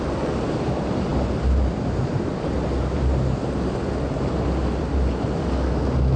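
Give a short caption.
Rough inlet water churning and crashing against a motor yacht's hull as it pounds through steep waves, under heavy wind buffeting on the microphone. The yacht's engines are a low drone beneath the water noise.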